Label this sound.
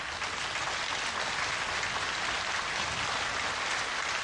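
crowd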